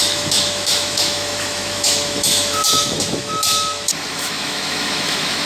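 A steady diesel engine hum, most likely the mobile crane's, under a run of sharp clicks and knocks at about three a second. Two short high beeps sound in the middle. The clicks stop and the hum changes pitch about three and a half seconds in.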